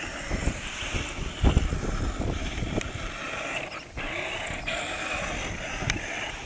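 Wind buffeting the microphone in uneven gusts, loudest about one and a half seconds in, over the faint whir of a 1/10-scale RC crawler truck's electric motor and gears as it crawls over the sand.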